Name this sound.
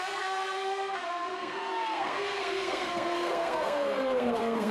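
race car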